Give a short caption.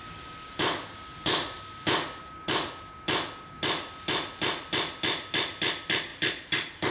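A hammer striking a steel punch set in a nose-changer jig on a chainsaw guide bar, driving out the rivets that hold the bar's replaceable nose.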